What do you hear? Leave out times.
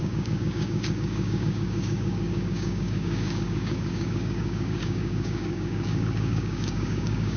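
Chevrolet Silverado pickup's engine and exhaust rumbling as the truck crawls along a rough dirt trail.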